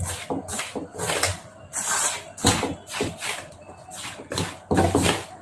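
A hand raking and rubbing through dry flour and spice mix in a stainless steel bowl, making a dry rustling scrape in uneven strokes of about three a second. This is the dry ingredients for paratha dough being mixed by hand, before any water or cucumber goes in.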